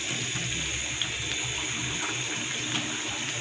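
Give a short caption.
Oil sizzling steadily as several sweet flour, semolina and coconut tikiyas fry in a kadhai on a low flame.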